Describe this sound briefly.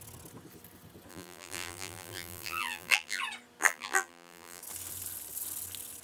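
Hand sanding a wooden knife handle with a strip of flexible sandpaper.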